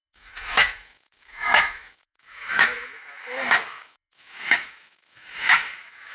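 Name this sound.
ticking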